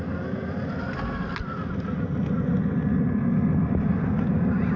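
Traxxas TRX-4 RC crawler's electric motor and geared drivetrain whining as it crawls over snowy stumps, the whine wavering in pitch with the throttle. A short sharp click about one and a half seconds in.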